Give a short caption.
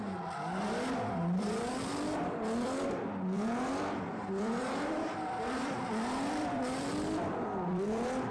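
Car doing donuts.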